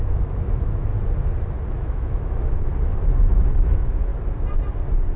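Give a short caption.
River cruise ship's engines running as it passes close by, a steady low rumble, with wind buffeting the microphone.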